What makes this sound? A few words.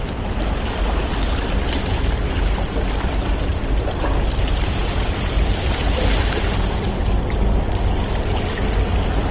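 water waves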